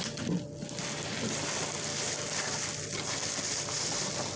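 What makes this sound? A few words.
packaging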